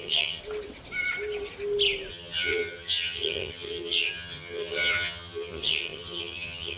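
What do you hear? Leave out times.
Sparrows chirping over and over, short high chirps following one another through the whole stretch.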